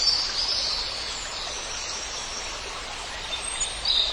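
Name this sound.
bird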